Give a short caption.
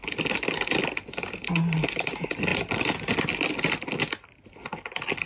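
Plastic crisp packet crinkling and crackling in close-up as fingers pinch and pull at its sealed top, trying to tear it open.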